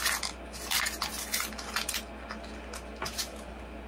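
Origami paper crinkling and rustling in the hands as a valley fold is made and creased, in several faint, short crackles.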